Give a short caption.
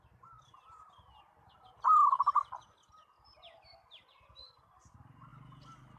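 Zebra dove (perkutut) cooing.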